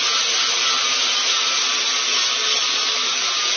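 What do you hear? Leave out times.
Angle grinder grinding steel on a go-kart frame: a steady motor whine with a harsh grinding hiss, the pitch dipping slightly as the disc bites.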